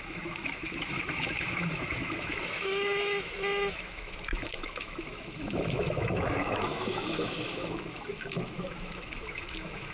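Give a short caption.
Underwater scuba sound: a diver's regulator breathing.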